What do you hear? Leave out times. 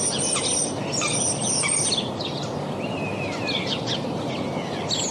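Many birds chirping in quick, overlapping short calls, over a steady low hum.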